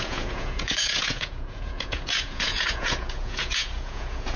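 Metal poles of an ultralight folding camping cot clinking and knocking against each other as the frame is pulled from its bag and unfolded: a quick flurry of clicks about a second in, then scattered single clicks.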